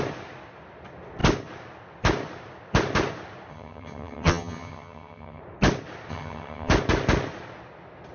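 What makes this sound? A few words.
rifle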